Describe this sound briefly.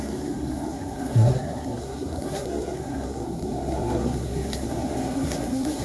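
Boat engine running steadily.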